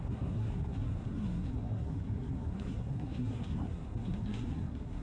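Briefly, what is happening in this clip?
Small city bus running, heard from inside the cabin: a steady low engine and road rumble with a constant engine hum, easing slowly quieter, with a few faint rattles.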